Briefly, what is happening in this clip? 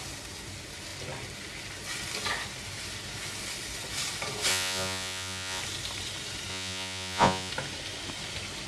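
Squid pieces frying in spiced masala in a pot, sizzling while a spatula stirs and scrapes through them with scattered clicks. The sizzle slowly dies down.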